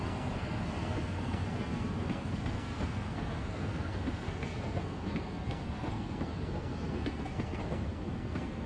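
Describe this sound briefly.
TU7A narrow-gauge diesel locomotive passing with its passenger train.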